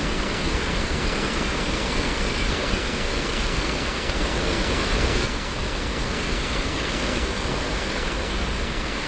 In the early evening of a hot summer day. A strong wind coming up shaking the trees and leaves.
topographic field recordings - international ambiences and scapes
Aubignan, France, 29 August 2011, 17:32